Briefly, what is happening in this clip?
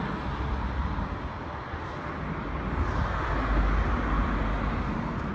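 Street traffic noise.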